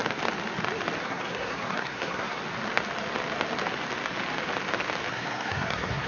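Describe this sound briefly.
Steady rain falling: a dense, even hiss with many small ticks throughout.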